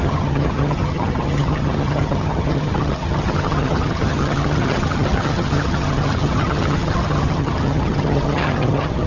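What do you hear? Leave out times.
Wind buffeting the microphone: a loud low rumble that swells and drops unevenly in gusts.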